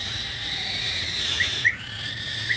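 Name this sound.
falcon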